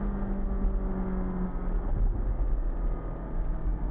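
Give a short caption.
Ferrari 458 Spider's V8 engine heard from the open cockpit with the roof down, running at a steady cruise under heavy wind rumble on the microphone.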